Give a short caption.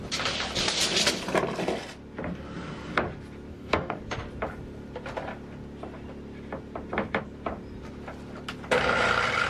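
A wooden board being slid and shifted into place on a miter saw, a run of clicks and knocks.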